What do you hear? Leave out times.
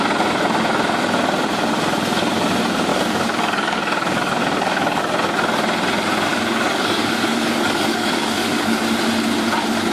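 Pezzolato PTH 1000/1000 truck-mounted drum wood chipper running steadily while chipping scrap timber: a loud, constant mechanical din with a steady hum beneath it.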